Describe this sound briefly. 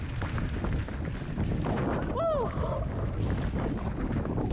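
Mountain bike descending rocky singletrack: wind buffets the helmet microphone over a steady low rumble, with rattling knocks from the tyres and bike over the stones.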